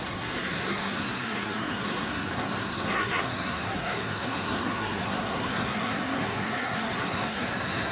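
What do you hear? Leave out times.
Electric countertop blender starting up and running steadily as it blends a grape milkshake.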